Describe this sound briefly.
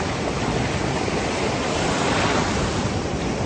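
Ocean surf breaking and washing over a shallow beach.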